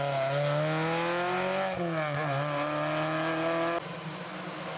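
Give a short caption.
Historic rally cars, a Ford Escort among them, driven hard past one after another. The engines rev high, their pitch climbing and dropping with each gear change and each lift for the bends.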